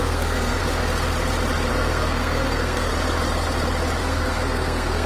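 Wheel loader's diesel engine idling steadily with a low, even hum.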